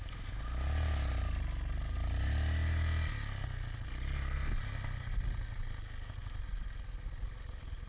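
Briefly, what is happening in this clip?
Bajaj Pulsar NS200's single-cylinder engine running under way, heard through heavy wind buffeting on a body-mounted camera.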